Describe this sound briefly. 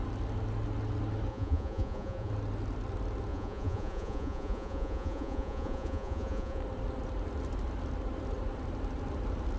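A van being driven, heard from inside the cab: a steady low rumble of engine and road noise.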